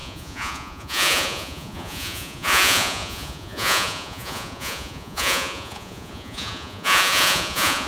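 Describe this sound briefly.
Breathing through the nose close to the microphone.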